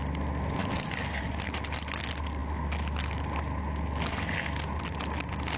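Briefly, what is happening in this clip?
A Silverton boat running under way: water rushing and spraying along the hull over a steady low engine drone, with frequent sharp, irregular splashes as waves and spray strike the hull.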